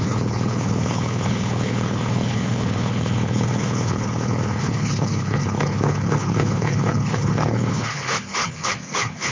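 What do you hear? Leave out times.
Scania R620's V8 diesel engine running loud and steady, heard close to its exhaust.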